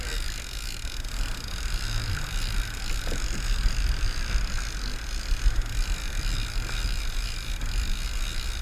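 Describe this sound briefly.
Steady wind and water noise on a boat at sea.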